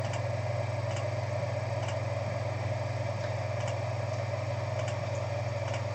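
Steady low electrical hum of room tone, with faint, evenly spaced ticks about once a second.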